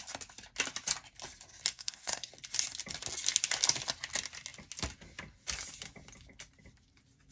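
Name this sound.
card pack wrapper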